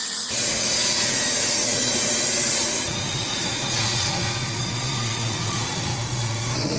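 Portable table saw running while a long board is ripped into narrow strips: a steady machine drone that shifts abruptly twice near the start, then settles into a strong low hum for the second half.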